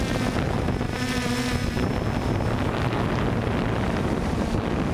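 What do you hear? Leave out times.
A drone's electric motors and propellers buzzing steadily as heard from its onboard camera, with wind rushing over the microphone. The motor hum wavers in pitch as it flies.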